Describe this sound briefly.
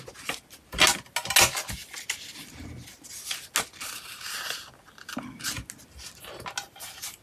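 Craft paper being torn and cut in short, separate bursts, with quieter paper handling in between.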